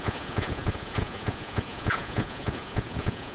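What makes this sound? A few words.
clicking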